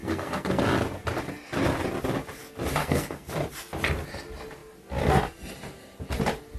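Footsteps going down carpeted stairs, a dull thud about once a second.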